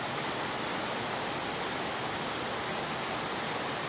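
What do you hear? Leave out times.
Steady rain falling, an even hiss that holds the same strength throughout.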